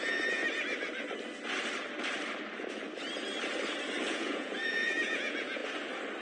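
Horses neighing several times over the dense rumble of a galloping cavalry charge.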